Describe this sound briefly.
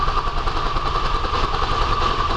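ČSD class 556.0 'Štokr' 2-10-0 steam locomotive working a passenger train, growing steadily louder as it approaches and runs past close by, with a tone falling in pitch as it nears.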